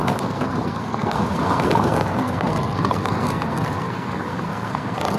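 Vehicle driving over a rough dirt forest track, heard from on board: a steady engine and road rumble with scattered knocks and rattles as it rides over bumps.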